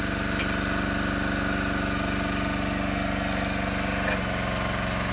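An engine running steadily, its note changing about four and a half seconds in.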